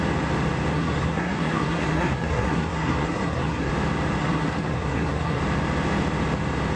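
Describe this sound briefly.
Single-engine light aircraft's piston engine and propeller droning steadily in cruise, with rushing air, heard from a camera mounted on the outside of the plane beside the propeller.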